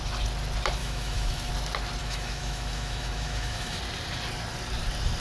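Spaghetti in chili sauce sizzling in a wok while a metal spatula stirs it, clicking sharply against the pan three times.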